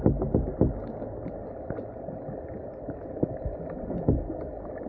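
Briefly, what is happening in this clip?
Muffled underwater sound picked up by a camera held under water: uneven low surges and sloshing of water with a steady hum underneath, and scattered faint clicks.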